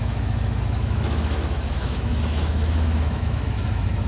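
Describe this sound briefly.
Inside a moving Volkswagen bay-window bus.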